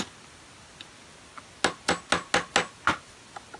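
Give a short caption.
Light hammer taps on a metal punch, bending back the locking tab on a nut of a Kawasaki H1/H2 engine.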